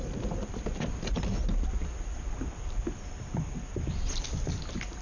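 Light irregular knocks and clicks over a low rumble, from a spinning rod and reel being handled in a kayak during a cast, with a brief rising hiss about four seconds in.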